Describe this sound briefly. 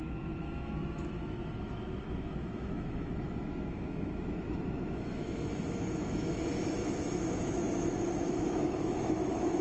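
Seoul Metro Line 9 Class 9000 electric multiple unit pulling away from a station, heard from inside the car.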